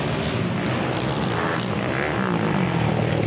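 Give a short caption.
Dirt bike engines revving up and down again and again as the bikes ride past on a dirt track, the pitch rising and falling throughout.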